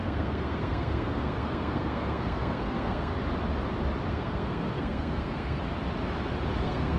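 Steady outdoor rushing noise, even throughout, with no distinct sounds standing out.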